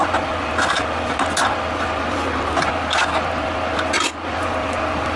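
Small open-end spanner on a brass push-fit fitting of a 3D printer extruder: a handful of light, scattered metallic clicks as the fitting is worked on, over a steady low hum.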